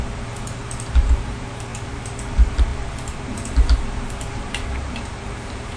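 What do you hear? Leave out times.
Sparse computer mouse and keyboard clicks at a desk.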